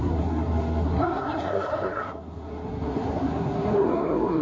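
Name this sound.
train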